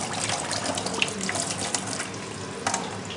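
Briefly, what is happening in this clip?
Tap water running and splashing over soapy hands into a stainless steel sink as the lather is rinsed off.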